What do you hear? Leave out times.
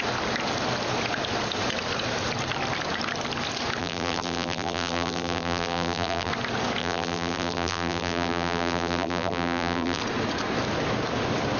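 Dumplings frying in a deep fryer of hot oil, with a steady, dense sizzle and crackle.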